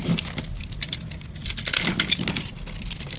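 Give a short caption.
Knife blades scraping and cutting through crumbly soap and a bath bomb.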